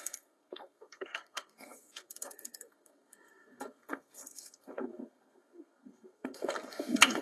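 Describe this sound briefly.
Hand tools working on a cylinder head: a long socket wrench and extension clinking and clicking as they are fitted onto head bolts and turned, metal on metal.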